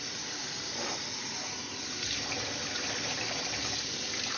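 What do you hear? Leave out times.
Kitchen faucet running steadily into a stainless steel sink, a plastic cup repeatedly filled under the stream and poured out over a puppy being rinsed.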